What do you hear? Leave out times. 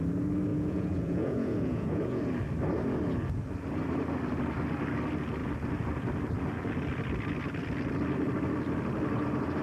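Mud-bog buggy's engine running hard and revving as the buggy churns slowly through deep mud.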